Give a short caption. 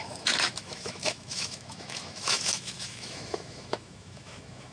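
A cardboard trading-card box being opened by hand: several short scraping and rustling noises of cardboard and packaging, with quieter handling sounds between.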